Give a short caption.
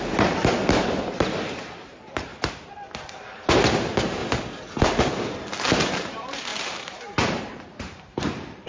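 Weapons fire.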